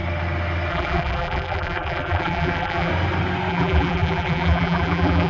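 Kubota DC-93 combine harvester's diesel engine running steadily under load as the crawler machine works through deep mud, a loud, even drone with a strong low hum.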